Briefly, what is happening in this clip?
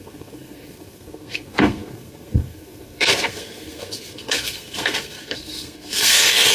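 A few sharp clicks of handling.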